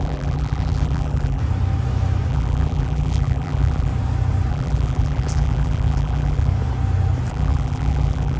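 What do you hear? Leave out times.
Steady low machine hum.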